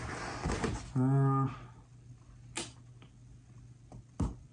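A few light, sharp clicks spaced out over several seconds in a quiet small room, with a man's short held "uhh" about a second in.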